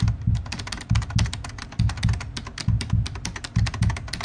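Edited suspense sound bed: low heartbeat-like thumps, about three a second, under a rapid run of sharp ticking clicks. The clicks cut off abruptly near the end while the thumps go on.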